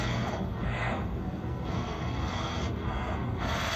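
Breath blown in short puffs through a drinking straw onto wet acrylic paint, about one puff a second, pushing the pour paint around to shape cells.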